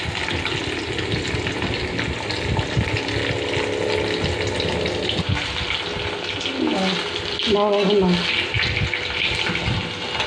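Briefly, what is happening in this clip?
Pieces of rupchand (pomfret) fish deep-frying in hot oil in a kadai, a steady crackling sizzle.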